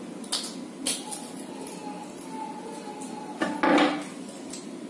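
Hands handling the small parts of a Boya BY-M1 lavalier microphone: light clicks about half a second and a second in, and a louder clatter a little before four seconds in, over a steady low background hum.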